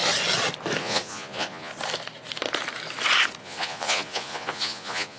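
Sliding paper trimmer's dull blade carriage pushed along its rail through a kraft paper bag: a scraping hiss at the start and a shorter, louder one about three seconds in, with clicks and paper rustling between.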